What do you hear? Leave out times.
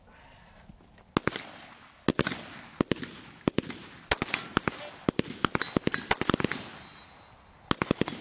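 A competitor's long gun firing in a string of sharp gunshots: single shots and quick doubles and clusters, with a short echo after each.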